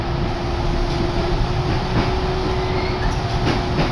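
Kintetsu Yunoyama Line commuter train running between stations, heard from inside the car: a steady rumble with a held hum and a few rail-joint clicks near the middle and end.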